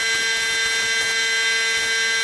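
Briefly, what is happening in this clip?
Steady whining hum of an electric motor running, one pitch with many overtones and a faint hiss over it.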